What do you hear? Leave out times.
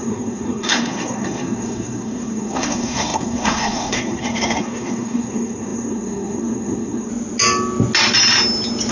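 Kitchen utensils clinking and scraping against a stainless steel stand-mixer bowl: a spatula against a glass measuring cup, and a measuring spoon on the bowl.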